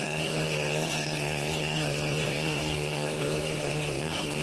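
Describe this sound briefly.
Small 5 hp engine of a CY80 walk-behind mini tiller running hard under load while its six rotary tines churn through orchard soil.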